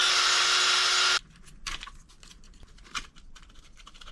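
Black+Decker cordless screwdriver motor running steadily while backing a screw out of the plastic skid plate, cutting off about one and a half seconds in. Small clicks and plastic rattles follow as the skid plate is handled.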